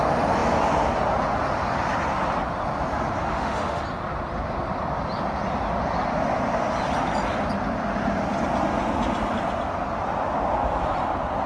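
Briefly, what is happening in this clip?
Steady hum of expressway traffic, tyres and engines swelling and easing as vehicles pass.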